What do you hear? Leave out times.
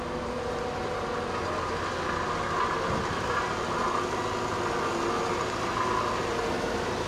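CAT M314F wheeled excavator's diesel engine running steadily as it drives slowly over gravel, towing a loaded dump trailer.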